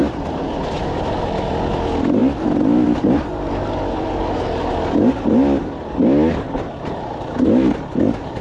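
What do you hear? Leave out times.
KTM 300 two-stroke dirt bike engine revving up and down in repeated short bursts as the throttle is opened and closed again and again on slow, technical single track.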